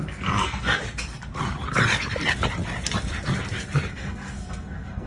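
French bulldogs making dog sounds during rough play, mixed with the scuffle and rustle of blankets and cushions being dug at, in uneven bursts that are busiest in the middle.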